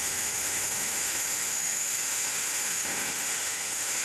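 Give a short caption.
Stick-welding arc of a 3/32-inch E6010 electrode burning at 80 amps DCEP on mill-scaled mild steel plate. It starts suddenly as the arc is struck and burns steadily.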